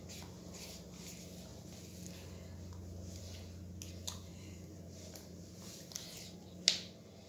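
A spatula stirring thick cake batter in a plastic bowl: faint wet scrapes and soft clicks, with one sharper click about six and a half seconds in, over a steady low hum.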